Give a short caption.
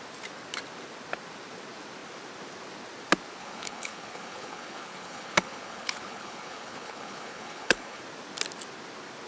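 Steady rush of a fast-flowing creek.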